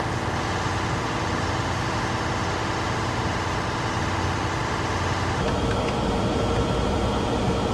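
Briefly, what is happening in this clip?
Steady hum of running machinery with several steady tones held throughout, like generators and equipment cooling fans.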